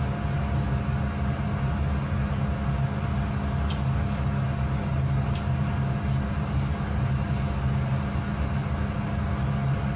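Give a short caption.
Steady low mechanical hum with a fainter higher tone held above it, like an appliance or fan motor running.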